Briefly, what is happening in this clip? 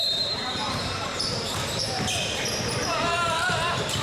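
Basketball game in a gym: a ball bouncing on the hardwood court, sneakers squeaking briefly a few times, and players and spectators calling out, all echoing in the large hall.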